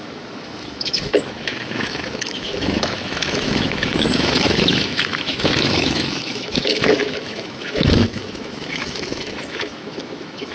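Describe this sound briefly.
Small birds feeding at a plastic tube seed feeder: scattered light taps, clicks and scrabbling of beaks and feet on the feeder.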